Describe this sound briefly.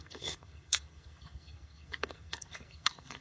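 A person chewing crisp food close to the microphone.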